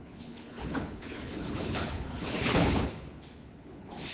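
Pneumatic sliding doors of a 1974 Ezh3 Soviet metro car closing, the noise building to a loud thud about three seconds in. Near the end the train starts to move off.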